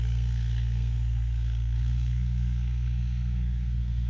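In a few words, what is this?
tractor engine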